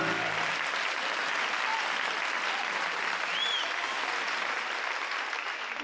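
Audience applauding loudly and steadily, fading near the end as a piano starts playing.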